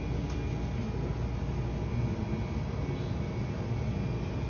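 Steady low machine hum and rumble with a few faint constant tones above it, unchanging throughout.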